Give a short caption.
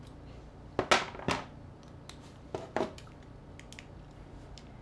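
Sharp clicks and taps of small tools and plastic parts as a small Sony MP3 player is handled and pried apart on a table.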